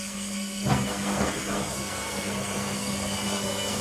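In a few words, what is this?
washing machine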